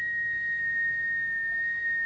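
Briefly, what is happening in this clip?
A person whistling one long, steady high note.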